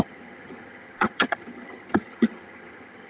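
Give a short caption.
Computer mouse clicking: single clicks at irregular intervals.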